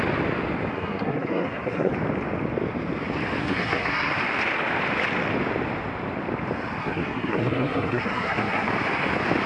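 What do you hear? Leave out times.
Small surf waves breaking and washing with foam, heard right at the water surface, with wind noise on the microphone.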